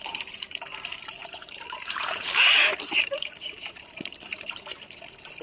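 Water trickling steadily, with a louder splash about two seconds in as a mugful of water is poured over a bather's body.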